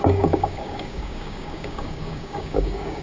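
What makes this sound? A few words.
kayak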